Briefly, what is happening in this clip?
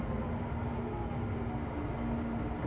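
Diesel railcar running on the track. The engine climbs in pitch under power.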